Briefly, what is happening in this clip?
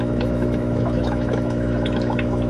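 Aquarium sponge filter bubbling: a steady trickle of water broken by irregular small pops and drips, over a steady low hum.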